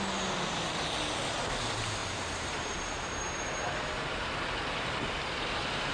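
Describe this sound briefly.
City street traffic: cars driving through an intersection and a city bus's engine running, over steady road noise.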